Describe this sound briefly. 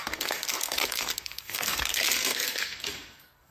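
A crinkly plastic soap wrapper being handled and torn open by hand: a dense run of crackling and crinkling with brief pauses.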